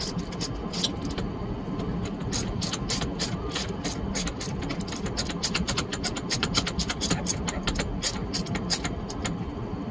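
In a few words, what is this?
ratchet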